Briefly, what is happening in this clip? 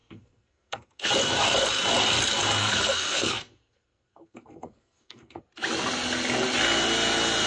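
Cordless drill boring a hole, run in about seven bursts with short pauses between them.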